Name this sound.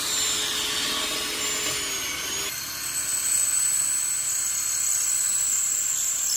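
drill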